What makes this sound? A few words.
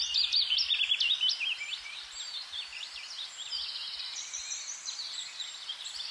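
bird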